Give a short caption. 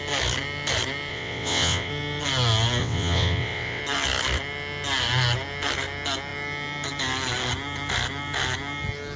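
Handheld rotary tool running at high speed, its whine dipping in pitch again and again as the bit is pressed into the wood to trim a part to fit.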